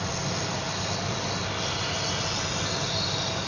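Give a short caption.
Handheld hot-air heat gun running steadily, its fan and blowing air making a constant whir with a faint steady whine. It is heating the phone's front glass to soften the display adhesive.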